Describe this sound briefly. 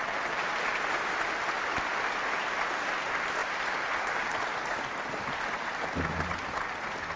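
Large audience applauding.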